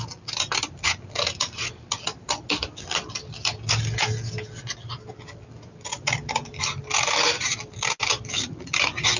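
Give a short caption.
Small scissors snipping kraft paper in a quick, irregular run of short cuts as the edge of a paper feather is trimmed.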